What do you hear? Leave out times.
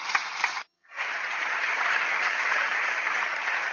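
Applause from a chamber full of parliamentary deputies.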